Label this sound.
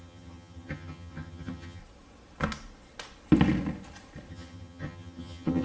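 knife chopping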